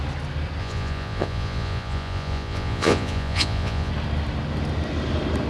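Steady low rumble of outdoor background noise. A loud sharp click comes about two and a half seconds in, with a softer one just after.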